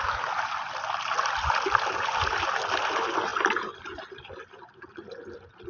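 Water poured from a plastic jug into a shallow terracotta bowl, splashing steadily for nearly four seconds, then thinning to a quieter trickle.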